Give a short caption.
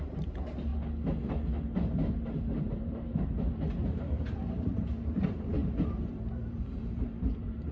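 Tobu 10000 series electric train running, heard from the driver's cab: a steady low rumble of wheels on rail with sharp clicks and clunks as it passes over the points.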